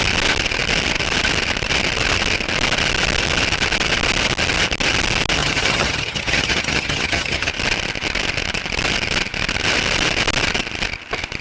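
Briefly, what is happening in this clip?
Loud, steady wind rush and rolling rumble on the microphone of a camera mounted on a moving bicycle.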